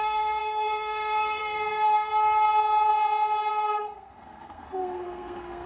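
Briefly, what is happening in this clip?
Vande Bharat Express electric trainset sounding its horn as it approaches at speed.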